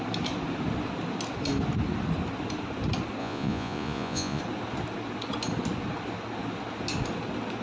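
Light metallic clicks of a spanner on the cylinder-head nuts of a TVS motorcycle engine as they are snugged down a little at a time in turn, a few clicks every second or so, over a steady background hiss.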